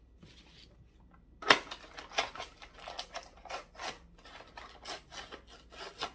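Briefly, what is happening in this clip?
Clear plastic blister packaging and its cardboard backing being pulled apart by hand.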